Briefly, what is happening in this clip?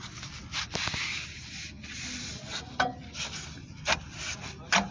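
Gloved hands rustling and scraping through packed wet leaves.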